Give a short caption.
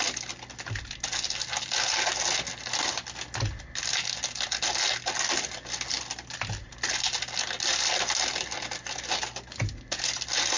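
Trading cards and foil pack wrappers being handled: a steady crinkling rustle as cards slide and are shuffled through.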